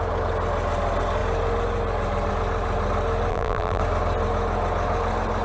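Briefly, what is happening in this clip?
Diesel engine of an Atlas 1602 wheeled excavator running steadily.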